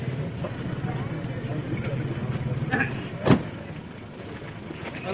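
A vehicle engine idling with a steady low hum, under faint murmuring voices of a crowd. A single sharp click sounds about three seconds in.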